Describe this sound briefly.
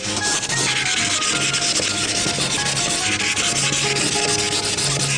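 Ohuhu paint marker's tip rubbing steadily across paper, filling in a large area of colour.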